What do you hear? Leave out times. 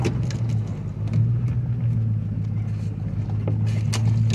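A vehicle's engine and road noise heard from inside the cabin while it rolls slowly over a dirt lot, a steady low hum.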